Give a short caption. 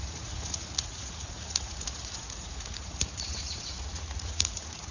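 Charcoal fire crackling and sizzling under a whole lamb roasting on a spit, with scattered sharp pops.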